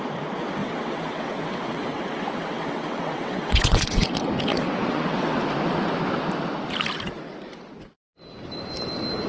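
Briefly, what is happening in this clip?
A shallow mountain stream flowing and trickling over stones, a steady rush of water. A few brief knocks close by cut through it.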